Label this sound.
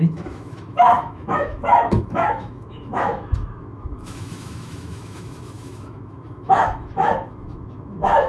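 puppy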